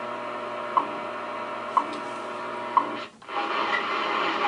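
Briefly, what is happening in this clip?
Shortwave time-signal broadcast through a National NC-121 receiver's speaker over static.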